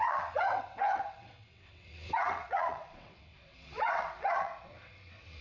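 Small dog barking at a toy helicopter: seven short barks in three bunches, three quick ones, then two, then two more.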